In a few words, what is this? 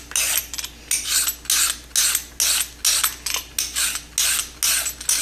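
vegetable peeler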